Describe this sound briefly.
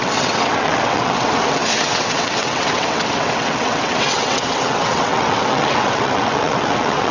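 A river flowing, a steady rushing of water.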